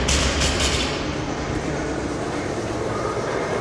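Bumper-plated barbell bouncing and rattling on a rubber gym floor after being dropped, a few knocks in the first second, followed by a steady rushing noise.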